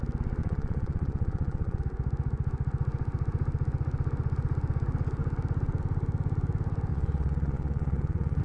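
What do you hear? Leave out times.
Royal Enfield Classic 350's single-cylinder engine running steadily as the motorcycle cruises along, heard from the rider's helmet.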